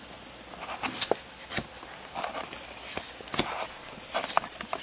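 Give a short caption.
Paper stickers being flipped and slid off a stack by hand: irregular sharp paper flicks and taps over light rustling.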